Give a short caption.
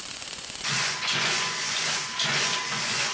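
LEGO Technic wave generator running, its motor and gear train making a rapid, even ticking.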